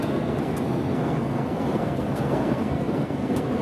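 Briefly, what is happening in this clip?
Steady road and engine noise heard from inside the cabin of a moving vehicle.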